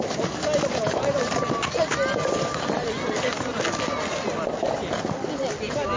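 Youth soccer players calling and shouting to each other across the pitch during play, with a few sharp thuds scattered through.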